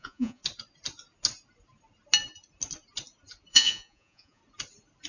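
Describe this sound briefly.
Irregular sharp clicks and clinks of tableware as wooden chopsticks, a small glass jar and plates knock together, about fifteen in all.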